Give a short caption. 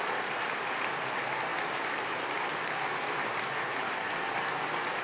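Sustained applause from a large assembly of parliamentarians, many hands clapping together at a steady level.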